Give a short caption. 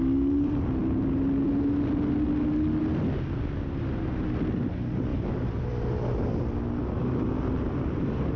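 Suzuki 450 supermoto's single-cylinder four-stroke engine at racing pace, its pitch rising and falling as it revs through the gears and drops off into corners, with wind rushing over the microphone.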